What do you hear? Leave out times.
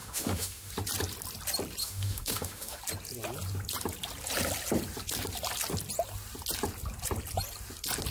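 Irregular knocks and clicks around a small boat as a fishing net is hauled in, over a low steady rumble.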